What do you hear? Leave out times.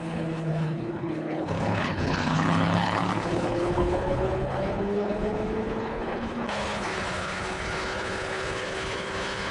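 Racing car engines at high revs. First a prototype's engine heard onboard.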